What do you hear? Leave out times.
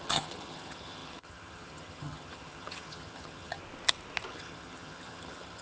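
Knife cutting through a grilled whole chicken on a wooden cutting board, with scattered sharp clicks and knocks of the blade and handling.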